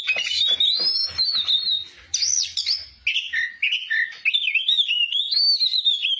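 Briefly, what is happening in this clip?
Oriental magpie-robin (kacer) singing loudly and without a break: a rapid, varied stream of clear whistles and quick rising and falling sweeps.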